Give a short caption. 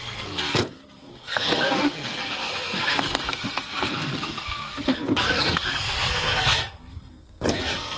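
Radio-controlled monster trucks' electric motors and gears whining, the pitch sweeping up and down as the throttle is worked, mixed with knocks from landings and tyres on dirt. The sound breaks off abruptly a few times.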